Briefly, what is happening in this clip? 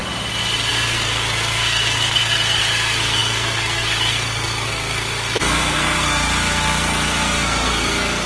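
Small engines running steadily, in a series of short edited cuts.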